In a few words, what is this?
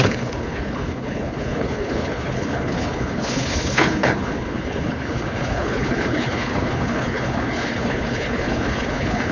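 ventilation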